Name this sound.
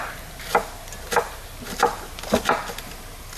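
knife chopping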